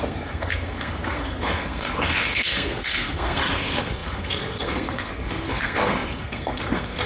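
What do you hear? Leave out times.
Pigs eating wet chopped plant feed off a concrete floor: irregular chewing, snuffling and grunting.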